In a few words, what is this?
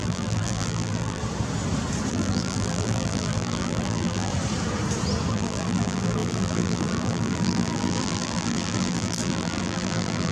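ambient noise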